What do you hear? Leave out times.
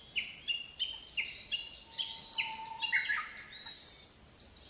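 Birds chirping: a dense chorus of many short, high calls overlapping throughout.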